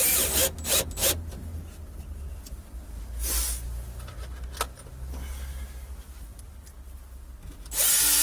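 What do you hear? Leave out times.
Cordless drill-driver driving plasterboard screws through plasterboard into a timber batten behind, pulling the board tight to the wood. It runs in several separate bursts of motor whine, with short trigger blips in between.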